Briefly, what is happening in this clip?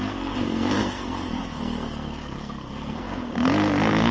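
KTM enduro dirt bike engine heard close up from a helmet-mounted camera.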